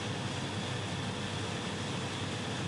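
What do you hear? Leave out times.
Steady roar of a glassblowing workshop's furnaces and air blowers.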